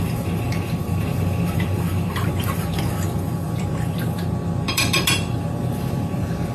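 Wooden chopsticks stirring milk in a small metal saucepan, with faint scrapes and light clicks against the pan. About five seconds in comes a quick cluster of sharp clicks as the chopsticks knock the pan's rim. A steady low hum runs underneath.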